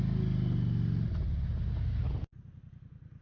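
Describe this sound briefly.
Motorcycle engine and riding noise heard from the rider's camera.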